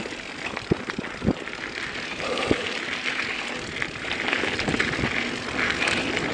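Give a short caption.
Mountain bike rolling down a dirt singletrail.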